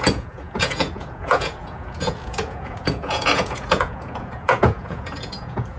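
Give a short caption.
Metal clinking and rattling of nuts, bolts and a steel backer plate being fitted and worked against a wooden rafter: 3/8-inch Grade 8 bolts for a permanent roof anchor.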